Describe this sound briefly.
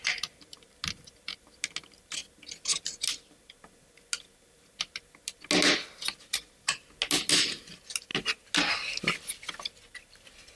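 Wooden parts of a Ugears Card Holder kit being handled and pressed together: scattered clicks and knocks of wood on wood, with several longer scraping rubs as pieces are pushed into place.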